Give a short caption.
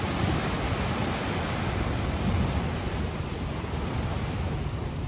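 Ocean waves breaking and washing on a beach: a continuous rush of surf that swells louder and eases off again as each set of waves comes in.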